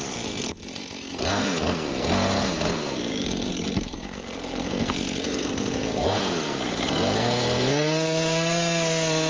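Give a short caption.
Husqvarna 435 two-stroke chainsaw revved up to full throttle and back down to idle several times.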